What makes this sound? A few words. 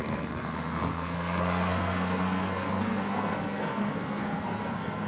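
outboard motor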